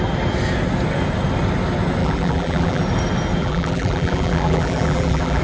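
Fire truck's diesel engine running steadily, a constant low rumble, as it powers the raised aerial ladder's water stream.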